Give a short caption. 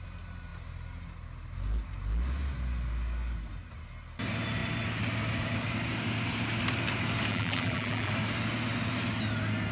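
Motor grader's diesel engine running under load while levelling ground, with uneven surges of low rumble.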